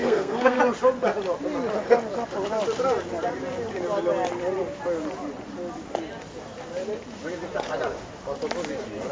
Market square, Broni (PV), Italy - Sunday morning open air market
Open air market in the small town of Broni. Quiet people passing by and talking, sellers from different parts of the world call out for shoppers to buy their goods (fruit, vegetable, cheese) by repeating the same leit motiv endelssly ("la vera toma del Piemonte, Varallo Sesia")
Province of Pavia, Italy, 21 October 2012, 10:00